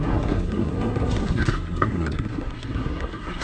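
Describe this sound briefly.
Mountain bike ridden down a dirt singletrack, heard through a bike-mounted action camera: wind buffeting the microphone over tyre noise on dirt, with frequent knocks and rattles from the bike over bumps and roots.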